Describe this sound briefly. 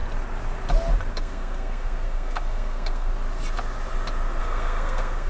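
Steady low hum of a car on the move, heard from inside the cabin.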